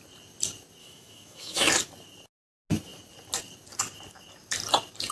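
Close-up eating sounds of a fried pork leg being chewed, with wet clicks and lip smacks and one louder slurp or breath about one and a half seconds in. A steady cricket chirr runs underneath, and the sound drops out completely for half a second near the middle.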